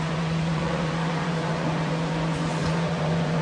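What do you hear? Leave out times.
Cement 3D printer running.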